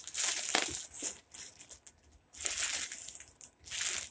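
Crinkly packaging and clothing rustling and crumpling in several short bouts with brief pauses, as a hoodie is handled and pulled out of a cardboard mail box.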